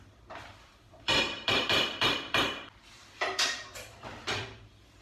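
Kitchenware clanking at the stove: five quick, sharp knocks with a ringing tone, then a few lighter knocks.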